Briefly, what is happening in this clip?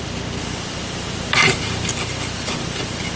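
Plastic parts of a Transformers Beast Hunters Optimus Prime figure being handled and fitted together.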